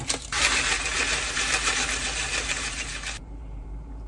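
Granola poured from a pouch into a ceramic bowl: a steady dry pour for about three seconds that stops suddenly, after a few clicks of the bag being handled at the start.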